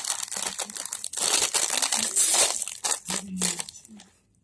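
Foil bag of Crunchy Cheetos crinkling and crackling loudly as hands pull it open and handle it, then falling quiet near the end.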